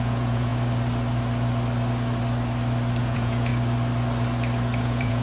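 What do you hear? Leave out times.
Webb Champ CNC vertical mill running with a steady electrical hum from its motors and drives while its table is jogged along the X and Y axes.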